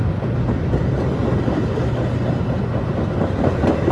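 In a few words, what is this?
passenger train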